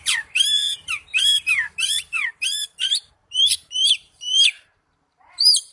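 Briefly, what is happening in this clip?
Oriental magpie-robin singing in its cage: a long, varied run of quick, high-pitched chirps and short whistled notes in phrases with brief pauses.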